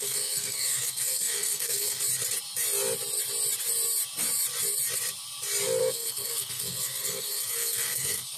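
Dental laboratory handpiece with a bur spinning fast, grinding a plastic jacket crown held against it. The rough cutting noise rises and falls as the crown is pressed on and eased off, and drops to the quieter steady run of the motor about eight seconds in.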